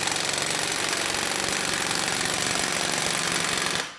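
Half-inch air impact wrench hammering continuously against a torque dyno in a timed forward run, a fast, even rattle of blows that cuts off suddenly about four seconds in.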